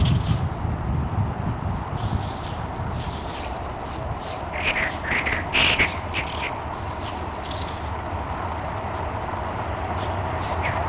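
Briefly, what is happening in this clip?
Birds calling.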